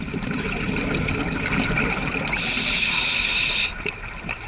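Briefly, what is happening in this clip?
Scuba regulator breathing underwater, three breaths: each begins as a burst of exhaled bubbles from the exhaust valve and ends with a short hissing inhale through the demand valve.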